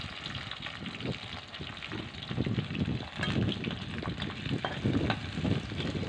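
Sliced onions frying in hot oil in a kadai, a steady sizzle with fine crackles. Partway through, a spatula starts stirring them, scraping against the pan in repeated strokes.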